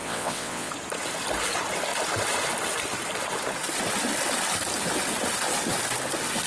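River water splashing and sloshing as people swim and duck under the surface, a continuous wash with many small sharp splats.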